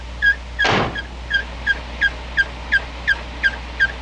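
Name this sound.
air conditioner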